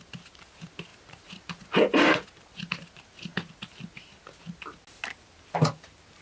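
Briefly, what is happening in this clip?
Hands kneading and shaping soft dough on a cloth: a run of small soft pats and squishes.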